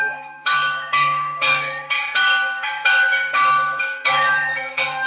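A metal bell struck over and over at an uneven pace, about ten strokes, each stroke ringing on with several tones and fading until the next.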